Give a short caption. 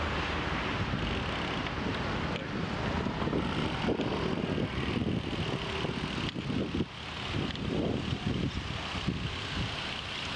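Wind buffeting the camera microphone while riding.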